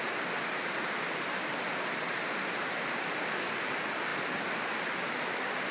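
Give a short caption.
Whitewater of Plaikni Falls' creek rushing and splashing over rocks.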